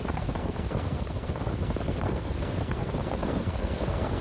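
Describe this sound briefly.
Bass boat's outboard motor running as the boat travels across the lake, under heavy wind noise on the microphone.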